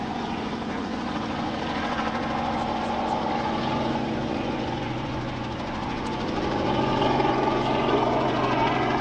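Robinson R44 Raven II helicopter in flight overhead: its main rotor and six-cylinder Lycoming piston engine make a steady, even drone. It grows a little louder from about six and a half seconds in.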